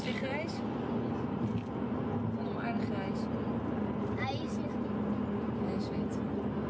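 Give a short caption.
Steady road and engine noise inside a moving car's cabin, with short snatches of voices now and then.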